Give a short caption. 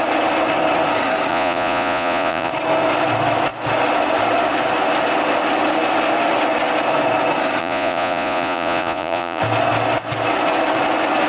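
Lathe cutting a screw thread in a steel bar with a single-point tool, running steadily with a held tone.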